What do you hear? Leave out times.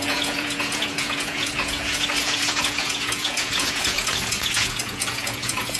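Several mechanical pendulum clocks ticking together.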